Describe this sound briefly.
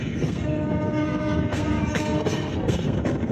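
Indian Railways express coach running at speed over the track, a steady rumble with wheel clicks over the rail joints, heard from the open coach doorway.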